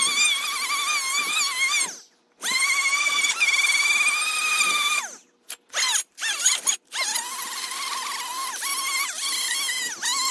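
A handheld power tool's electric motor whining in bursts of a few seconds. There are two longer runs, then some short blips, then a long run in which the pitch dips and recovers several times as the tool is loaded.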